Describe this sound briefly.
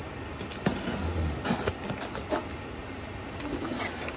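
Cardboard delivery box being opened by hand: scattered sharp clicks and scrapes of cardboard and packing tape.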